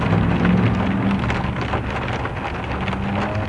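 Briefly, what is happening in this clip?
Steady rain falling, a continuous hiss flecked with fine drop ticks.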